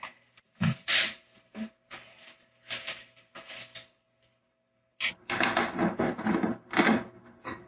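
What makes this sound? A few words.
clatter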